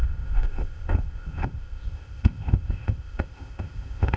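Wind buffeting the microphone in uneven gusts of low rumble, with a run of short knocks about two to three a second.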